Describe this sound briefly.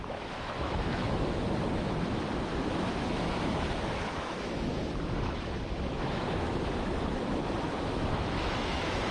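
Ocean surf breaking and washing up the beach in a continuous rush of water that rises and falls as each wave comes in and draws back. Wind buffets the microphone underneath it.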